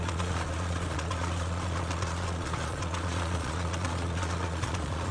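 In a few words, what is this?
tractor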